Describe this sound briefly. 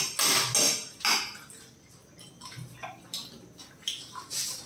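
Teaspoons scraping and clinking against plates, one of them steel, as parotta is cut up and scooped with the spoons: scattered short scrapes and clinks.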